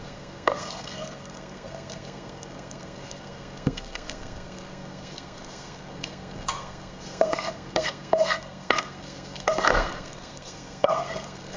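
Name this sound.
utensil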